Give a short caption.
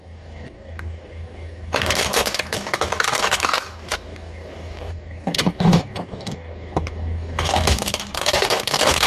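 Hard black plastic cracking and snapping under a car tyre in several bursts of rapid crackling. Later come two longer stretches of dense crushing noise as plastic bottles of coloured slime are flattened under the wheel.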